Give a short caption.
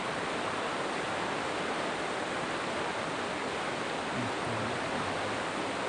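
Shallow, fast-flowing river rushing steadily over rocks and riffles: a constant, even rush of water.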